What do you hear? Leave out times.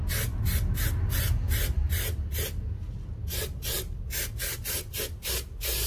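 Aerosol spray adhesive sprayed in many rapid short bursts of hiss.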